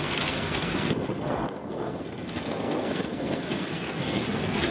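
Wind rushing over the microphone together with the running and road noise of a pickup truck going slowly over a rough dirt road.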